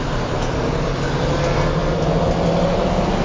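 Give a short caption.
2007 VW GTI's turbocharged 2.0-litre four-cylinder engine under hard track driving, heard from inside the cabin.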